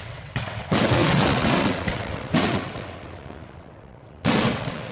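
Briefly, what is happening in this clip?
Aerial fireworks shells going off close by.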